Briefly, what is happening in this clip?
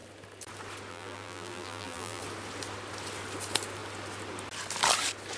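Banana leaves and a stick being handled over loose soil.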